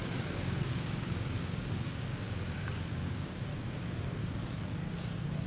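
Insects droning steadily in tropical forest: one unbroken high-pitched whine, over a low background rumble.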